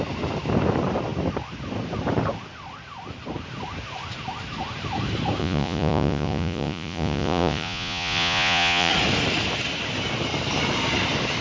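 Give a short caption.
Two trains passing close by in turn.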